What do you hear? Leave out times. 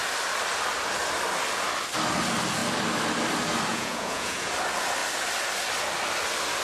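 Water jet from an Akron severe-duty monitor rushing steadily as it blasts a crawler dozer's tracks and blade, spray spattering off the steel and the concrete.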